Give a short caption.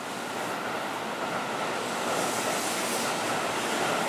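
Keihan 3000 series electric train running past close alongside a station platform: a steady rush of wheel and running noise, with a faint held tone over it.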